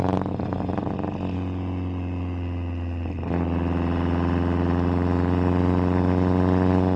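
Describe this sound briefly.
Exhaust note of a 700 hp turbocharged Subaru STI's flat-four through a Tomei Expreme Ti titanium cat-back and catless downpipe, heard at the tailpipe on the move.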